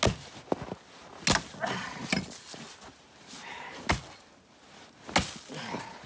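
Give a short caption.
Axe chopping into a beaver carcass.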